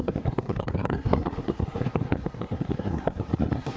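Wind buffeting the microphone of a camera filming from a moving vehicle, in uneven gusts, with the vehicle's road and engine noise underneath.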